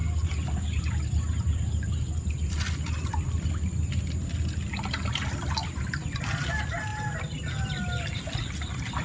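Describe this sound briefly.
Water trickling and sloshing around a plastic bag of catfish held in the river, with chickens clucking on and off in the background over a steady low hum.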